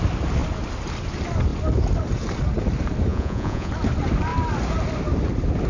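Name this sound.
wind and waves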